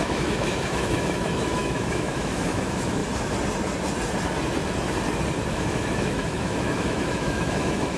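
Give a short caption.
Freight train wagons rolling past on the rails, with a steady, loud running noise and wheels clacking over the rail joints, plus a faint high steady tone from the wheels.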